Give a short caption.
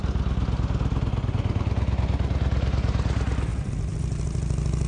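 Harley-Davidson Shovelhead FLH's air-cooled V-twin engine running steadily as the motorcycle is ridden.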